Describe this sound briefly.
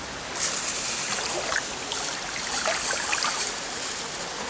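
Steady running water of a stream.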